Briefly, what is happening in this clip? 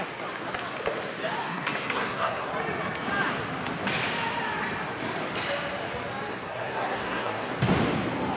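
Ice hockey game in an arena: sticks and puck knocking, with thuds and slams against the boards, under spectators' shouting throughout.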